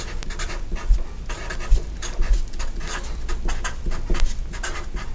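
Marker pen writing on paper: a run of short scratchy strokes as letters are written out one after another.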